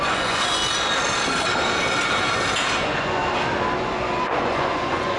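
Steady rail-type mechanical noise with thin high metallic squeals running through it, like a train's wheels. A single sharp click comes about four seconds in.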